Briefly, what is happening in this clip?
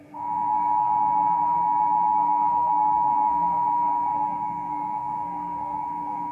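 Emergency Alert System test, heard through a TV's speaker.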